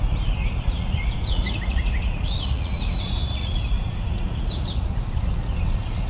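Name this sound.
turkey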